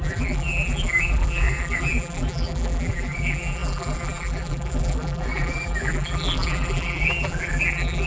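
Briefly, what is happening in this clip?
Outdoor ambience of small songbirds chirping and singing over a steady background noise, with a steady high thin tone throughout.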